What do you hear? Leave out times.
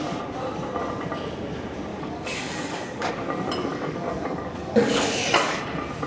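Heavy barbell bench press reps.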